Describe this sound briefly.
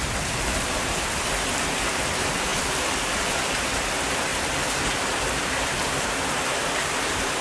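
Steady rain drumming on a polycarbonate roof, heard from underneath the cover.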